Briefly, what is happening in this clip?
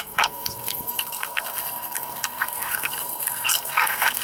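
Claw hammer knocking nails into the wooden deck planks at a small boat's bow: irregular sharp knocks and short loud bursts.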